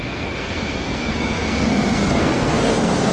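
An aircraft passing overhead: a steady rushing noise that grows louder about one and a half seconds in.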